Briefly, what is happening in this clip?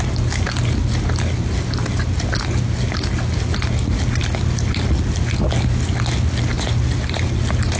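A dog eating peanut butter off a spoon, its mouth smacking and licking in a faint, steady run of many small clicks, over a low hum.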